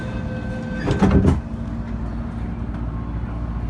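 Sliding passenger doors of an MTR East Rail Line MLR train shutting, a brief rattling clunk about a second in, over the steady low hum of the stopped train. A steady high tone cuts off as the doors close.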